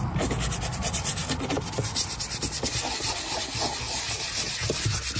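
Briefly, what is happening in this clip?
Small brush scrubbing foamy cleaner on a car's door trim panel in fast back-and-forth strokes.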